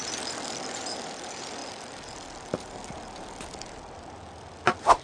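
Bicycle rolling along: a steady hiss that slowly fades, with two sharp clicks close together near the end.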